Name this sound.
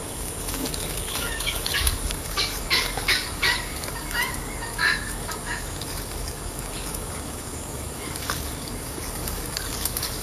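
chicken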